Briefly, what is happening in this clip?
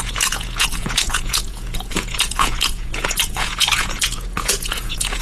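Close-miked crunching and chewing of Korean yangnyeom (sauced) fried chicken: irregular crisp crackles of the coating as it is bitten and chewed.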